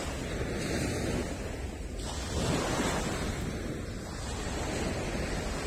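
Small waves breaking and washing up a sandy beach. The surf swells and eases every two to three seconds.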